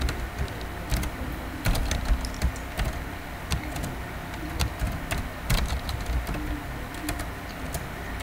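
Computer keyboard typing: irregular runs of sharp keystrokes with short pauses between them, over a faint steady hum.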